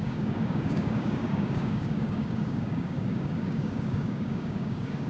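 Cabin noise inside an N700 Series Shinkansen running at speed: a steady, even rumble, strongest low down, with a fainter hiss above it.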